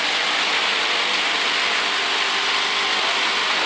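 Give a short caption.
Snack-production machinery running: a steady, loud mechanical hiss and rattle with a faint motor hum beneath it.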